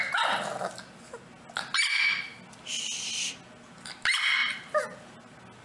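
English bulldog puppy barking and yapping up at its owner in about four short bursts of high, yappy barks, demanding attention.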